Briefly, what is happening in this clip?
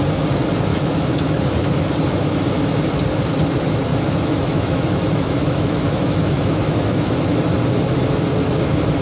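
Steady cabin hum inside a Chevrolet Tahoe with its V8 engine running.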